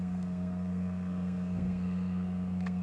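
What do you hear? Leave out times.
Small outboard motor on an open boat running at a steady speed across the lake, heard as an even, many-pitched hum.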